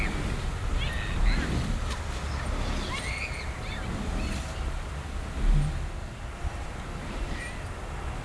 zie (en hoor) mij malen in dit stadsgebied
het suizen van de wieken : zie (en hoor) mij malen, zie mij pralen in dit stadsgebied ....
rustling sound of the turning wicks
9 July 2011, ~18:00